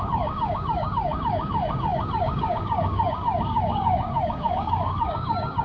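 Two emergency-vehicle sirens sounding together: a fast yelp sweeping up and down about four times a second, and a slower wail that falls, climbs again and starts falling near the end. Heard from inside a following car, over the low rumble of its engine and road noise.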